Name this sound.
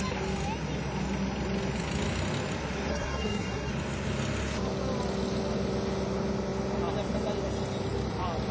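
engine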